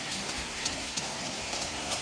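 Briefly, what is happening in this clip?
A shallow rocky creek running over stones.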